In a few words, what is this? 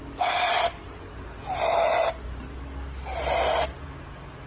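aerosol spray can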